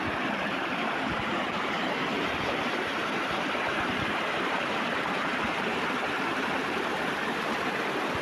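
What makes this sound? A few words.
stream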